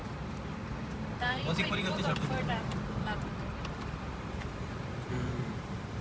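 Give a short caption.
Steady road and engine noise inside the cabin of a Mahindra Scorpio-N driving at speed.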